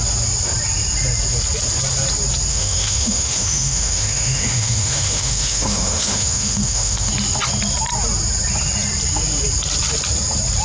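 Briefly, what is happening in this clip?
Steady high-pitched insect chorus, two unbroken tones, with scattered sharp clicks and taps and a few faint short chirps over it.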